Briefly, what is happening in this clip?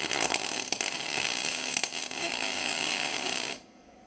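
Arc welding a steel bracket into a car's engine bay.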